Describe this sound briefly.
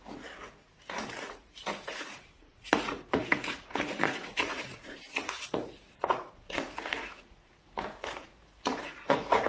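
A metal spoon stirring and scraping a foamy crunchy-slime mixture full of small foam beads in a clear bowl, a dense run of short, irregular sticky crackles.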